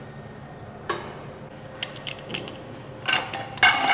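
Scattered clicks and clinks of kitchen utensils on cookware, a few light ones, then a louder cluster of sharp, slightly ringing clinks near the end.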